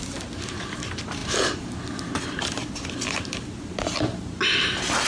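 Paper and plastic packaging being handled, rustling and crinkling, with a few light knocks about four seconds in and denser crinkling near the end.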